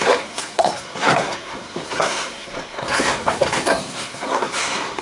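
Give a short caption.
A puppy scuffling and playing with a plush toy: irregular scrapes, knocks and sharp clicks of paws and body against the floor and the side of a wooden box.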